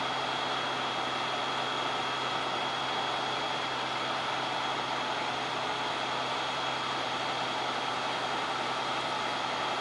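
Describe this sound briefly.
Fire engine's diesel engine running steadily, with a steady high-pitched whine on top.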